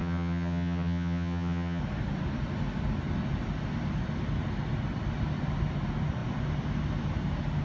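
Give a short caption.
Steady low rumble and hum of jet aircraft on the airport apron, muffled through the terminal window glass, with no change through the whole stretch.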